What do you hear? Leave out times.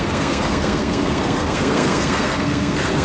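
Freight train rolling past close by: steady rumble and clatter of the cars' wheels on the rails as lumber flats, boxcars and tank cars go by.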